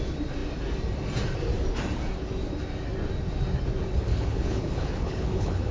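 Norfolk Southern double-stack container train rolling past: a steady rumble of the well cars' wheels on the rails, with a few sharp clicks from the wheels over the track.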